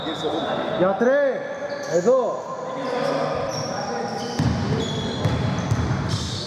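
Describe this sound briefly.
Basketball bouncing on a hardwood gym floor during a game, with players' indistinct shouts and running steps echoing through a large hall.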